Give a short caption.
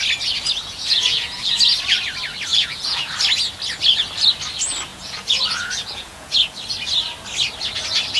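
A busy chorus of small birds chirping: many short high chirps overlapping, with a few short sliding whistle notes.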